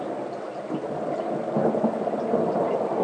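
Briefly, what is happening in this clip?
A thunderclap from a nearby lightning strike breaks in suddenly.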